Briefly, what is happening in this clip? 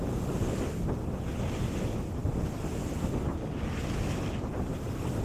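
Wind buffeting a moving camera's microphone as a low rumble.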